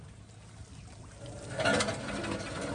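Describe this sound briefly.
A wire-mesh crawfish trap hauled up out of the water beside the boat.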